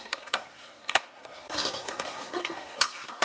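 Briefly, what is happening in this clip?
Skateboard rolling on concrete, with sharp clacks of the board popping, hitting a skatepark ledge and slapping down on landings, and a stretch of the board sliding along the ledge.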